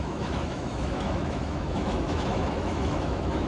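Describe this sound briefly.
Bombardier R142 subway car running at speed, heard from inside the car: a steady loud rumble of wheels on rail.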